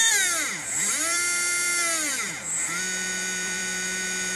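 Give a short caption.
Trinity 13.5-turn brushless RC motor spun by a Hobbywing Tunalyzer during its automatic analysis run.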